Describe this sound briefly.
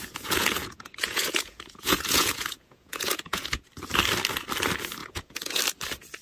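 Crinkly coated tote bag and plastic snack wrappers rustling and crinkling as wrapped chocolate bars and snacks are packed into the bag by hand. It comes in a series of bursts with short pauses between them.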